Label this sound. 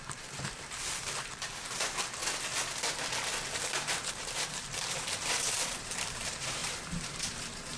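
plastic gloves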